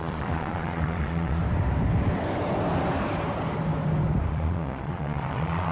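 Highway traffic passing close by: a semi-truck hauling tanker trailers, with cars following, goes past with loud tyre and engine noise. The noise swells in, eases slightly, then rises again near the end as the next vehicles approach.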